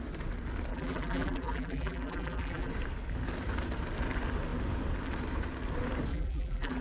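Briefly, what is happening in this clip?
Mountain bike rolling fast down a dirt trail: steady wind rumble on the microphone, tyres on loose gravel and dirt, and frequent rattles and knocks of the bike over bumps.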